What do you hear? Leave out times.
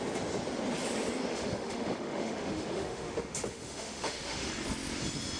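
Renfe UT-440 electric multiple unit passing at speed over a steel truss viaduct: a steady rumble of wheels on rail, with sharp clattering clicks from the wheels over the track.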